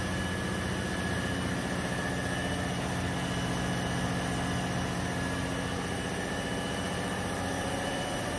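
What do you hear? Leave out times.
EMD 645F7B two-stroke diesel generator engine running steadily, a loud, even machinery din with a thin steady high whine over it.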